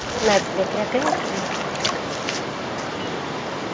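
Water sloshing gently in a plastic basin as a small child sits and moves about in it, with a few brief, faint voice sounds in the first second or so.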